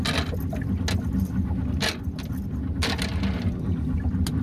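A small fishing boat's outboard motor runs steadily with a low rumble. Several brief rustling or scraping noises sound over it about once a second.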